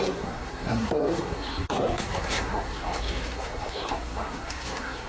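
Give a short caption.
Chickens clucking.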